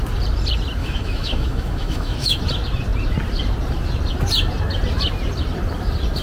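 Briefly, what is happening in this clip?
Small birds chirping in short, scattered calls, a few sharper chirps standing out, over a steady low background rumble.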